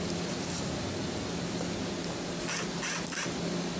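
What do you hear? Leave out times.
Nikon SB-600 speedlight's motorized zoom head whirring in dozens of short bursts, one after another, as the zoom is stepped in and out.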